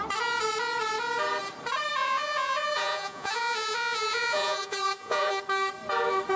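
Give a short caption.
Telolet horns on Indonesian coach buses playing multi-note tunes, the pitch stepping from note to note.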